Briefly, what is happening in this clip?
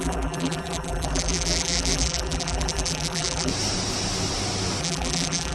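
Veneer press dryer running with its wire-mesh conveyor belt moving: steady, loud machine noise with a constant low hum.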